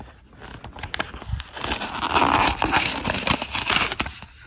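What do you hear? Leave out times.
A Hot Wheels short-card blister pack being torn open by hand: the cardboard backing rips and the plastic blister crackles. Several sharp snaps stand out.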